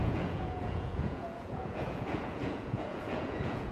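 Aoimori Railway electric train rolling past along the platform: a steady low rumble of the cars with irregular wheel knocks on the rails.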